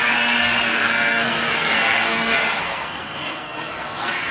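Snowmobile engine revving up at the start, holding a steady high pitch for about three seconds, then easing off.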